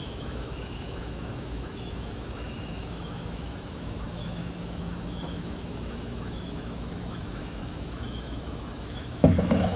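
A steady chorus of night insects such as crickets, a continuous high trill that keeps an even level. Near the end comes a louder clunk and rustle as an aluminium can is set down on a wooden table.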